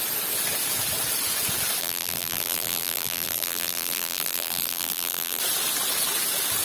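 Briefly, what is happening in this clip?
Heavy rain falling steadily, with rainwater pouring off the roof tiles in a constant stream.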